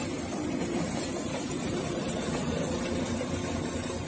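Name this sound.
locomotive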